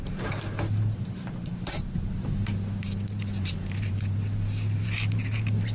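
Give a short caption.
A sheet of printer paper crinkling and rustling as it is rolled and pinched by hand into a cone for a blowgun dart.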